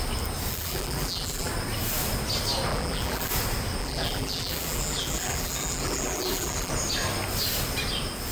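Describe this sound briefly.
Two cats chewing food from a plastic plate: a run of faint, quick crunching clicks, with a bird chirping briefly in the background.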